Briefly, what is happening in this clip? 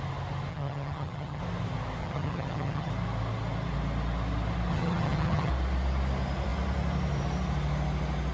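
KiHa 120 diesel railcar's engine idling with an even low throb.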